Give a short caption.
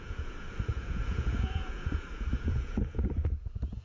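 Whitewater rapids rushing and splashing around an inflatable raft, with heavy wind buffeting on the raft-mounted camera's microphone.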